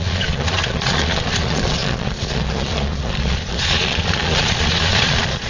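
Hydraulic excavator's diesel engine running steadily while its bucket tears into a wood-frame house: repeated cracking and crunching of splintering timber and clatter of falling debris, busier in the second half.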